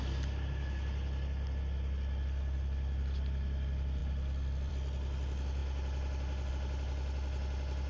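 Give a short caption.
Claas Dominator 76 combine harvester's diesel engine running steadily.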